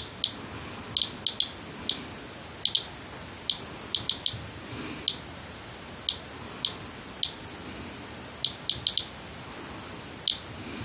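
Inspector USB Geiger counter clicking at random, irregular intervals, about two short high clicks a second, each one a detected radiation count. The rate is well above the usual background of about 40 counts a minute; the owner takes it for something radioactive on the coat hood.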